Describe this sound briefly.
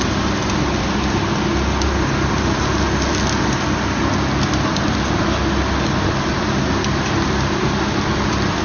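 Yakitori skewers sizzling over the burners of a commercial gas grill, an even crackling rush under a steady hum.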